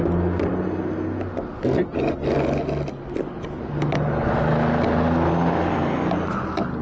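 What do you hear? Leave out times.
A screwdriver clicks and scrapes against a truck's roof-mounted plastic cab marker light as it is being taken off.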